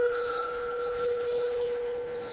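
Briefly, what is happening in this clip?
Bell tones ringing out.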